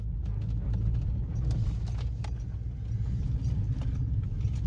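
VW Lupo's engine and road noise heard from inside the cabin while driven fast: a steady low drone, with frequent light rattles and clicks from loose things in the car.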